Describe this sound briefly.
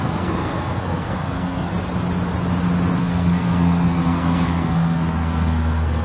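Steady rain and traffic noise on a wet road.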